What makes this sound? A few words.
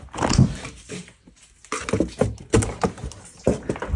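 coffee machine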